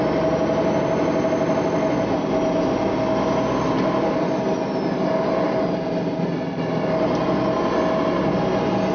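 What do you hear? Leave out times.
A MAN NL 313 city bus heard from inside. Its diesel runs with a steady hum and whine while it stands.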